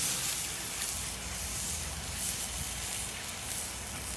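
Hanger steaks sizzling over hot charcoal on a grill, a steady hiss, with a short click of metal tongs right at the start.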